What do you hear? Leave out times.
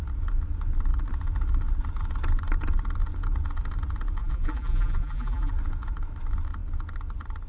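Suzuki Jimny driving on a dirt road: a steady low rumble with scattered knocks and rattles from the rough surface.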